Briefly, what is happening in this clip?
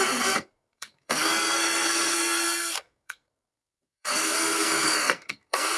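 Cordless drill driving a thread tap into PVC pipe, running in short bursts with a steady motor whine.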